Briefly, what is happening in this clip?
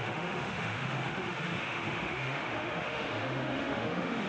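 Twin-jet airliner on low landing approach passing overhead.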